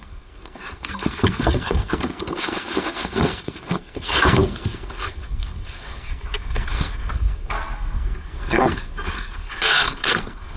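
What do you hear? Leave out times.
Pine boards being handled and fitted around a vent pipe: scattered wooden knocks and scrapes as the pieces are shifted and set against one another on the roof.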